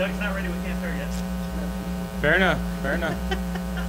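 Steady electrical mains hum, with faint, brief voices of people talking in the room, the loudest a little past halfway.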